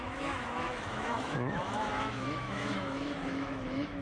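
Snowmobile engine running with a steady note, with a quick rev about one and a half seconds in.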